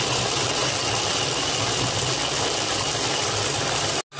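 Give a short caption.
Electric mini chopper's motor running steadily as its blade grinds blanched almonds into almond meal.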